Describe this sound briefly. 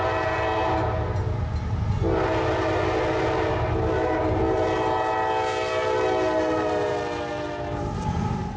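Diesel locomotive air horn sounding a chord of several notes over the low rumble of the train.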